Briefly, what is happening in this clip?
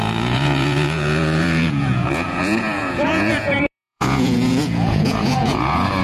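Motocross dirt bike engines.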